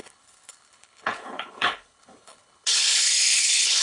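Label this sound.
heat gun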